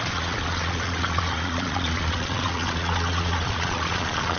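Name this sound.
waterfall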